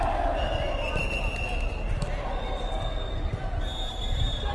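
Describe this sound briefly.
Women's air volleyball rally: players' high-pitched voices calling out in short shouts again and again, with the light ball being struck now and then.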